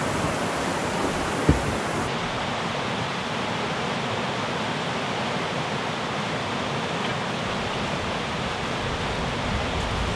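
Steady rush of a river rapid, white water pouring over rocks. A single brief knock sounds about one and a half seconds in.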